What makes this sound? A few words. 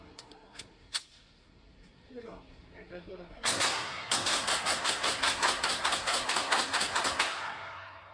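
pistol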